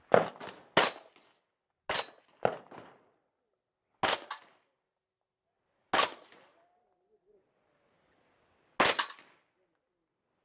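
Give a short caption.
Shotgun fired in a stage of rapid aimed shots, about a dozen in all: some single, some in quick pairs and triplets.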